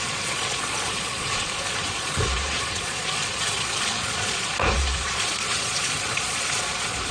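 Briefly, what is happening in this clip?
Chicken pieces sizzling as they fry in oil in a non-stick pan, giving off their water. A steel spoon stirs and knocks against the pan a few times.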